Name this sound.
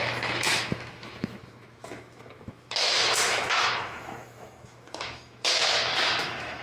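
marbles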